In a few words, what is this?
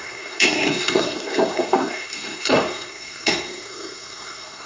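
cooking utensils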